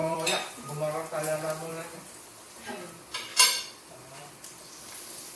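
Serving spoons and forks clinking against plates and dishes, with a sharp clink about half a second in and a louder one a little past the middle, mixed with a woman's voice.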